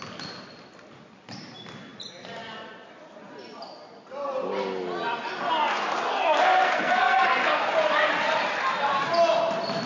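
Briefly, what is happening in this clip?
Basketball dribbled on a hardwood gym floor amid spectators' voices echoing in a large gym.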